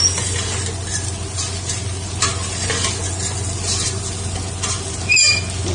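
A long metal spoon stirring and scraping a mixture of boiled chana dal and fried bitter gourd peels and seeds around a stainless steel pot, with the hot ghee sizzling steadily under it. A brief high-pitched squeal comes about five seconds in.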